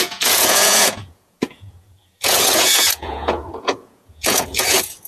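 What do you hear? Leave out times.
Cordless impact wrench run in five or six short bursts, spinning a socket to back out the bolts that hold the car's dashboard.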